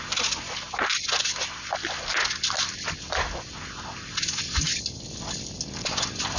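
Scattered small splashes, drips and light clinks as ingredients are dropped by hand into a copper pot of water.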